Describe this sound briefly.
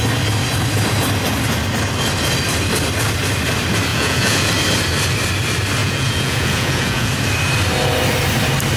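Double-stack intermodal container cars of a BNSF freight train rolling past close by: a loud, steady rumble of steel wheels on rail with the clatter of wheels over rail joints.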